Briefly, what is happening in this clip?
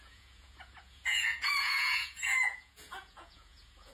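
Red junglefowl rooster of the white-eared form crowing repeatedly.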